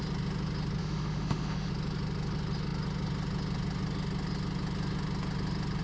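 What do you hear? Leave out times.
Truck diesel engine idling steadily, with a few knocks and a scrape from concrete blocks being unloaded.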